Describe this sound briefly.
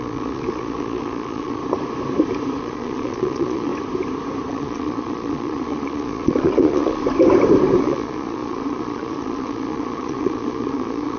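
Underwater coral-reef ambience.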